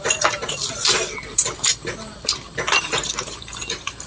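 Several people eating by hand: wet lip smacks and chewing clicks, an irregular scatter of short sharp mouth sounds.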